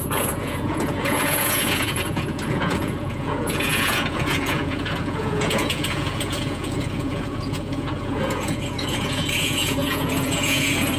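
A fishing boat's engine and deck machinery running with a steady low drone, with scattered metallic clinks and knocks.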